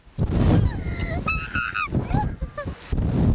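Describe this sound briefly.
Two young women laughing and shrieking in high, gliding bursts while riding a Slingshot reverse-bungee ride, with wind rushing over the microphone underneath.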